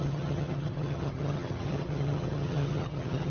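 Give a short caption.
Cabin sound of a SOCATA TB-20's six-cylinder Lycoming engine and propeller running steadily in flight, with airflow rushing past the cabin.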